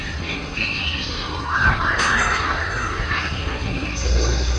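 Baby monkey giving short high-pitched squeaks and chirps, with a louder, longer squeal about two seconds in.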